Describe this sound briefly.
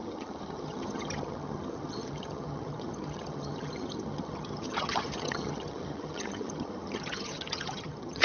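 Stream water lapping and trickling steadily.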